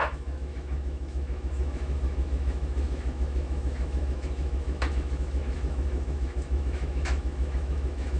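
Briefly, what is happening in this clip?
A steady low hum with a few sharp clicks.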